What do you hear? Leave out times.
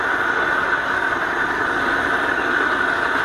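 Gas blowtorch burning with a steady rushing hiss, its flame playing on a thick steel plate and rail section to preheat them for welding.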